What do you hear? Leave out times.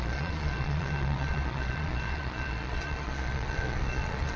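Steady low rumble of a freight train, heard from trackside.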